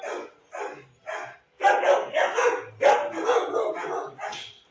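Dog barking, a quick series of about ten loud barks.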